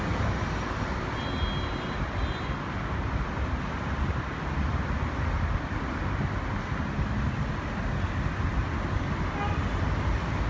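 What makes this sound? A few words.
traffic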